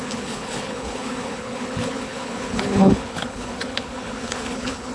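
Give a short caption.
A honeybee swarm buzzing steadily around a hive box, with a few short knocks over the buzzing.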